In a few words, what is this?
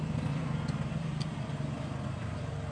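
rooster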